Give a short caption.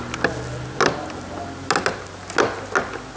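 Replacement mirror glass being pressed by hand onto the clips of a Toyota Tacoma side-mirror housing, with a string of sharp plastic clicks and knocks at irregular intervals as it seats on its clips.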